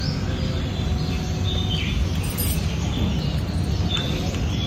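Small birds chirping now and then over a steady low rumble of outdoor background noise.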